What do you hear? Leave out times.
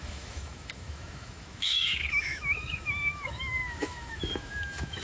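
French Bulldog puppy whining.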